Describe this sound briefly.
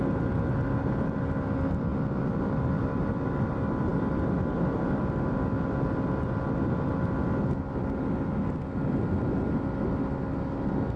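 Yamaha MT-125's single-cylinder four-stroke engine running steadily at cruising speed over a dense rush of wind and road noise.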